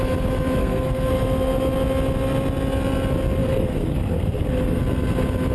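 Sport motorcycle engine running at a steady high cruising speed, its note holding even, under a heavy rush of wind and road noise.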